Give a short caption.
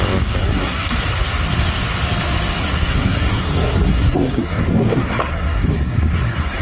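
Kubota M6040 tractor's diesel engine running steadily under load while pulling a disc plough through dry soil, a continuous low drone with a couple of brief clicks.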